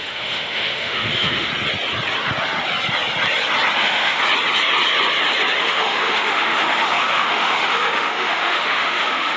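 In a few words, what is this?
heat gun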